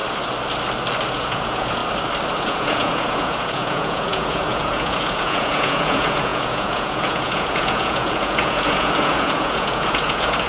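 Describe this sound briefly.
Heavy rain pouring onto a street and pavement, a steady hiss of rain and running water.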